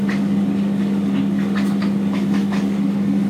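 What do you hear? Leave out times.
Hotpoint NSWM 843C front-loading washing machine with an inverter motor, in the wash phase with its drum tumbling a full load of wet laundry: a steady low hum with water sloshing and scattered small knocks.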